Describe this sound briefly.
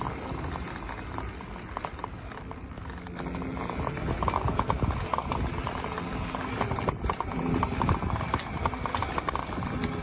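Small 72V electric dirt bike being ridden over a rough dirt path: dense rattling and clattering from the bike over the bumps, with a faint electric motor whine underneath that shifts in pitch.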